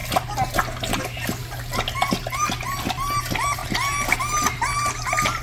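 Adult Rottweiler lapping water from a bowl in quick, regular laps. From about two seconds in, short high squeaks repeat about twice a second.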